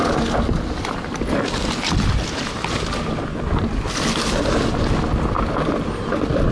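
Mountain bike rolling down a rough dirt singletrack: tyre noise and the rattle of the bike over bumps, with a sharp knock about one and a half seconds in.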